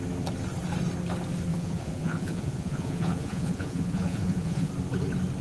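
A steady low engine hum, with scattered faint clicks over it.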